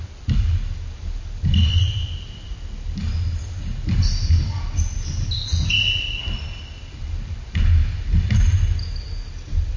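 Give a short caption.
Basketball dribbled and bouncing on a hardwood gym floor, with irregular thuds and footfalls and many short, high sneaker squeaks, echoing in a large hall.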